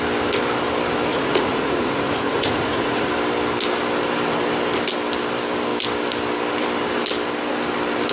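Steel hook pick working the pin tumblers of a Marks high-security cylinder lock under tension: about a dozen small, sharp metallic clicks at irregular spacing, roughly one a second.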